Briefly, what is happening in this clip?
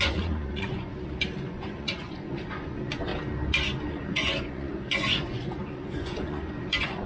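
A metal spatula stirs a large batch of bamboo shoot and fish-ball stir-fry in a big wok over a steady hiss.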